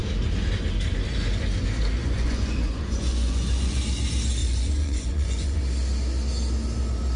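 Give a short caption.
Loaded coal train rolling past close by: a heavy, steady low rumble of the cars.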